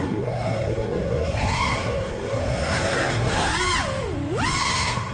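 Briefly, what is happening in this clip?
Racing quadcopter's brushless motors and propellers whining, the pitch constantly rising and falling as the throttle changes, with several short louder rushes of air noise on throttle punches. The motors are flown without the C-clips that hold their rotors on.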